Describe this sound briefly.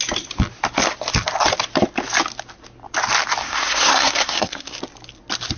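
Cardboard hobby box being opened and its foil-wrapped trading card packs crinkling as they are lifted out and set down in stacks: irregular bursts of rustling with scattered sharp taps.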